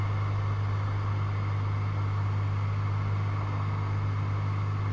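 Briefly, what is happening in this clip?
Single-engine light aircraft's engine and propeller droning steadily, heard from inside the cockpit.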